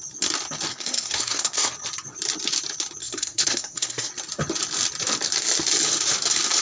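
Clear plastic gift wrap over a paper-wrapped box crinkling and rustling as it is cut with scissors and pulled open by hand, with many small clicks and snips. The rustling grows denser and louder near the end.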